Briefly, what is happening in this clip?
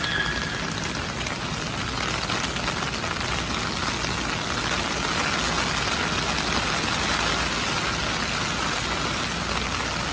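Steady rain falling on a wet city street, an even hiss of rain with a low rumble underneath.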